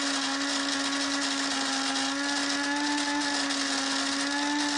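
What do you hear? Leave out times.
Cuisinart Supreme Grind automatic burr mill grinding whole coffee beans: a steady electric motor whine over the hiss of beans being ground, its pitch creeping slowly upward.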